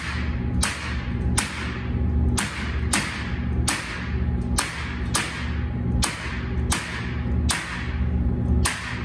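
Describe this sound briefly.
Corded electric staple gun firing staples through crushed velvet into a sound panel's frame.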